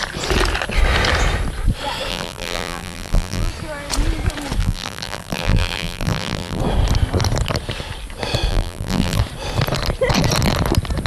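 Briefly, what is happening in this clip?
Indistinct voices in the background, with rustling and handling noise on the camera microphone.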